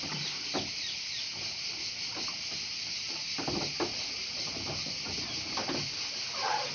Soundscapes > Nature
18/07/2025 - Villa Borghese, Rome Morning on a row boat on a pond located in Villa Borghese] Zoom H2N